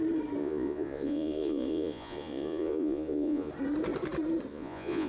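Domestic pigeons cooing: low, wavering coos repeated one after another and overlapping, with hardly a pause. A few faint clicks come about four seconds in.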